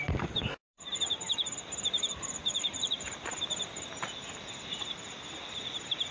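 Insects chirping in rapid, even pulses at two high pitches over a steady outdoor hiss, with a few sharp clicks. It starts with a second of footsteps on the trail, then the sound cuts out briefly before the chirping begins.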